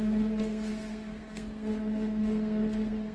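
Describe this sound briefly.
Microfiber rag wiping around the oil filler opening: faint scuffs and small clicks over a steady low background hum.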